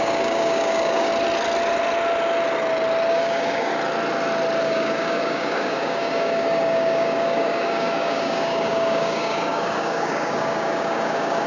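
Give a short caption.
Thermal Arc Raider 10000 Pro engine-driven welder/generator running at a steady speed, with a constant high whine over the engine noise.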